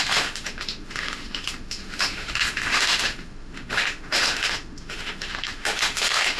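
A small clear plastic jewellery bag crinkling and rustling in irregular bursts as it is handled and rings are put back into it.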